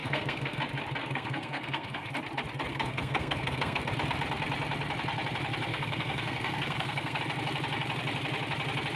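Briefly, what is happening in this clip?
Diesel engine of a homemade ledok dump truck running steadily while the truck drives.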